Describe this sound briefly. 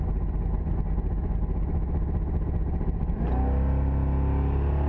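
Drag car's engine, heard from inside the cabin, cutting in after a brief silence and idling steadily at low rpm.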